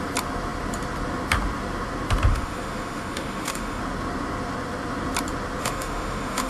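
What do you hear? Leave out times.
Sparse, irregular clicks from a computer mouse and keyboard over a faint steady hum.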